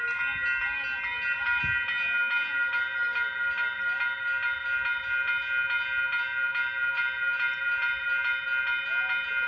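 Railroad crossing warning bell ringing steadily with rapid, even strikes, about three a second, while the crossing is active ahead of an approaching train.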